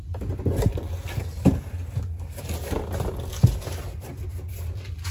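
Handling noise, irregular rustling and scraping with two sharp knocks about one and a half and three and a half seconds in, over a steady low hum.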